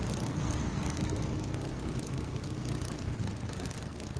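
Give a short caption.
Steady road traffic noise of vehicle engines running.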